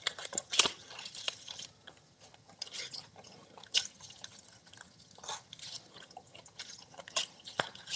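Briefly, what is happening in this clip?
Close-up eating sounds of mutton biryani and mutton curry eaten by hand: wet chewing, biting and lip smacks in an irregular run of short clicks.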